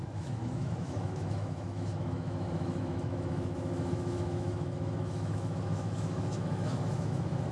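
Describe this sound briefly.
Cabin noise of a KiHa 189 diesel railcar running at about 115–120 km/h and gathering speed: a steady low drone of the diesel engine and wheels on rail, with faint steady tones above it.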